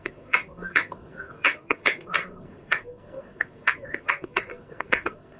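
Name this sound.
clicks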